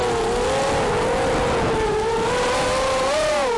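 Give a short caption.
FPV racing quadcopter's four Cobra 2204 2300KV brushless motors spinning HQProp 4x4.5 bullnose propellers, a whine whose pitch follows the throttle.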